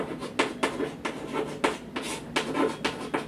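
Chalk writing on a chalkboard: a quick, uneven run of short scratches and taps, several a second.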